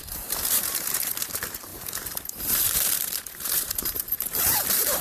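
Fabric kayak carry bag being opened and handled, its material and the packed vinyl inflatable kayak inside rustling and crinkling in an irregular crackly run, with a couple of louder swells.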